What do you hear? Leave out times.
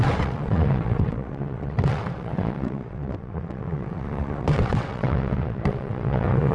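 Aerial fireworks display.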